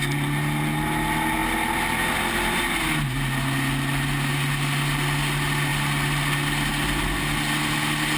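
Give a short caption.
Spec Racer Ford's four-cylinder engine running hard under race load from the open cockpit, with wind rushing past.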